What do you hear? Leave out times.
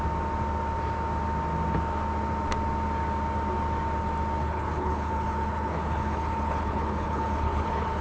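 Steady hiss and electrical hum with a constant high whine.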